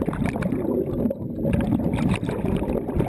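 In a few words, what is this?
bubbles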